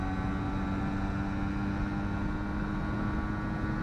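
1988 Kawasaki GTO 125 single-cylinder two-stroke engine running flat out at a steady high pitch in top gear at the bike's top speed, with wind noise rumbling on the microphone.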